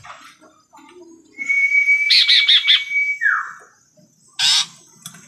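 Sirtu songbird calling: a held whistle with a quick run of four sharp, loud notes over it, ending in a falling note, then a single short harsh call about a second later.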